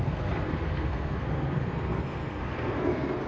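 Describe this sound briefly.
Automatic car wash heard from inside the car: rotating brushes and water spray sweep over the windows and bodywork in a loud, steady, deep rushing noise.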